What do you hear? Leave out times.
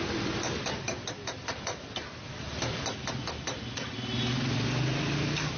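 Long metal ladle clinking and scraping against a steel karahi in quick runs of taps while chicken karahi sizzles over a high flame, under a steady low hum.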